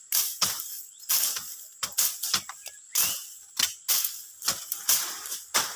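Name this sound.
machete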